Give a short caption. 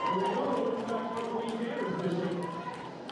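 Several voices shouting and calling out at once, with scattered clicks from roller skates on the floor.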